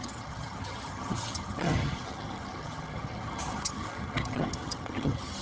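An Audi A4's car door shut with a solid thud about one and a half seconds in, followed near the end by a couple of sharper clicks of a door latch and handle as another door is opened.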